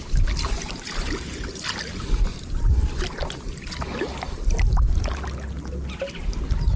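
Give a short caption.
Water splashing and trickling beside a small boat in a few separate rushes.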